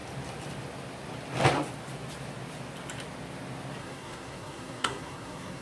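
A wooden collapsible workbench being folded shut on its hinges: one loud wooden knock about one and a half seconds in as the frame pieces come together, then a lighter click about five seconds in. A steady low hum sits underneath.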